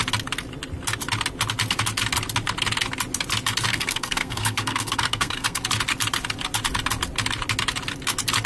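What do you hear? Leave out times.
Fast, continuous typing on a computer keyboard: a rapid run of key clicks with a few short pauses, over a low steady hum.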